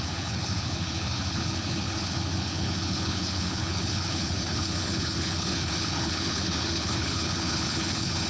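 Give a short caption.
Kubota DC-35 mini rice combine harvester running steadily as it harvests, its diesel engine and threshing machinery making a constant hum.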